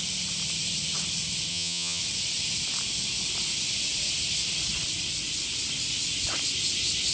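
A steady high-pitched hiss throughout, with a few faint taps of footsteps on stone paving.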